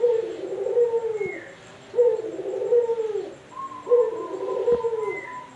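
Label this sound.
dove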